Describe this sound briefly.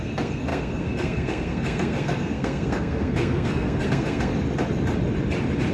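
R142 subway train approaching and running through an elevated station without stopping.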